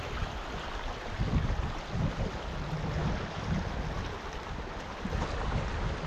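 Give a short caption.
Steady rush of river water, with wind buffeting the microphone in uneven low gusts.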